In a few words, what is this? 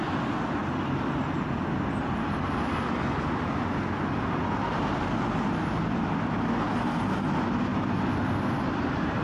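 vehicle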